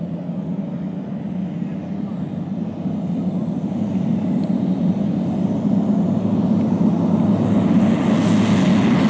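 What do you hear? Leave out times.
Single-engine propeller plane on amphibious floats taking off at full power.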